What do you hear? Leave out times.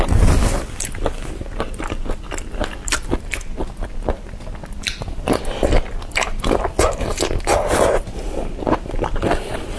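Close-miked chewing and crunching of raw spicy marinated shrimp: a steady stream of wet mouth clicks and crunches.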